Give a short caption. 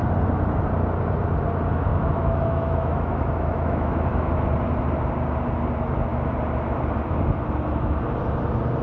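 2017 Yamaha MT-07's 689 cc parallel-twin engine on its stock exhaust, running under way with its pitch drifting up and down with speed, over steady wind rush. It is muffled.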